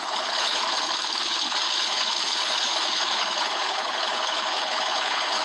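Optare Solo bus engine running, heard from inside the bus, with a steady fast mechanical clatter: the noisy engine fault.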